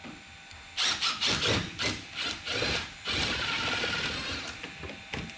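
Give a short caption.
Cordless driver backing fasteners out of a car's plastic undertray.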